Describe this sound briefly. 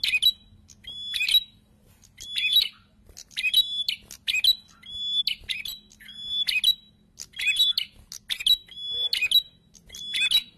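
Caged prenjak kepala merah calling loudly and insistently.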